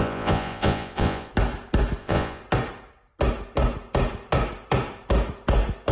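Wooden-handled hammer driving the angled captive nails of a plastic nail-on electrical box into a wooden stud: quick, even blows, about three a second, with a short pause about three seconds in. The nails go all the way through the stud.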